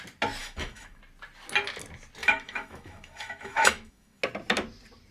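Clinks and knocks of aluminium extrusion and metal hardware being handled and fitted together, a string of separate sharp hits, the loudest about two and three and a half seconds in.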